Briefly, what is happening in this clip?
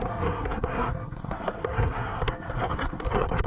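Wind rushing over the microphone of a handheld camera carried while running, with many quick, irregular knocks from footfalls and the jostled camera.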